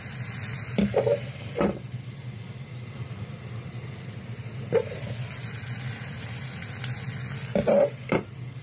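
Bacon-wrapped chicken and jalapeño slices sizzling steadily on a hot steel skillet plate, with a few sharp knocks. A louder clatter near the end as a plastic bowl is set down over the food on the metal.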